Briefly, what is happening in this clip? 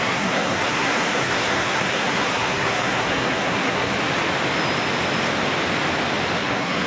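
Fast mountain river rushing over rocky rapids: a steady, unbroken rush of water.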